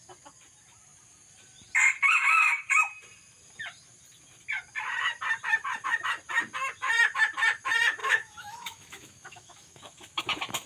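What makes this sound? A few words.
rooster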